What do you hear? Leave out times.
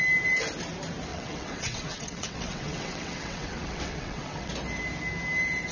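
Automatic flatbread machine (dough-sheet transfer arm and conveyor oven) running with a steady hum and intermittent clanks.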